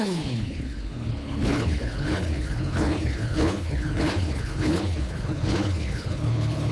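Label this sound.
motorcycle engine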